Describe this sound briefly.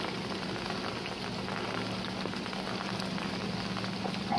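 Steady light rain hissing on the leaves and branches, with scattered sharp drip ticks. A faint steady low hum runs underneath.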